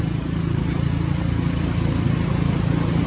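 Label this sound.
engine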